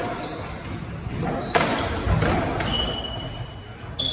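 Squash rally: the ball cracking off racquets and walls, sharp impacts about two seconds apart, with trainers squeaking on the wooden court floor near the end.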